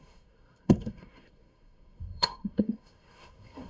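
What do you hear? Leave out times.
Hand tools and hardware being handled and set down on a job.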